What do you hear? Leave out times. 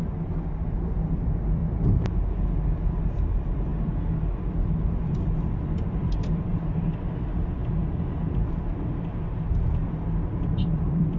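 Steady low rumble of engine and tyre noise heard from inside a moving car's cabin.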